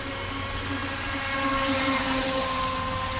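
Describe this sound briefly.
Small RC speedboat's electric motor whining steadily as it runs on the water, the pitch wavering slightly.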